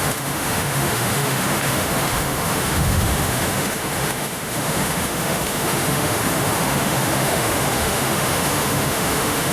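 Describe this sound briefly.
Water pouring and splashing off a giant overshot steel waterwheel as it turns: a steady, rain-like rush.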